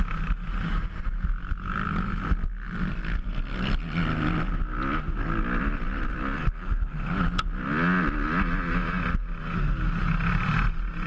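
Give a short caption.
Motocross bike engine heard from on the bike, revving hard under race throttle. Its pitch rises and falls over and over as the rider shifts and rolls on and off between corners and jumps, with brief cuts where the throttle is shut.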